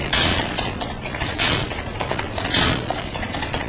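Typing on a computer keyboard: a run of light key clicks, with three louder key strikes about a second and a quarter apart.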